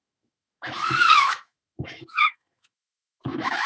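Thick ink being scraped across a silk screen stretched in an embroidery hoop with a small card squeegee: a scrape lasting about a second, then two short scrapes.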